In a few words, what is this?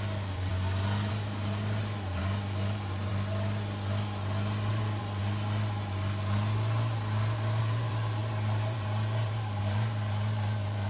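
truck engine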